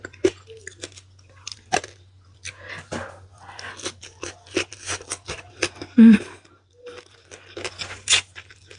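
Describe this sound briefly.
Close-up mouth sounds of a person eating soft food by hand (noodles, rice, cooked saba banana).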